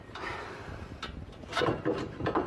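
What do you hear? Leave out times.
New brake pads being fitted into a disc brake caliper bracket.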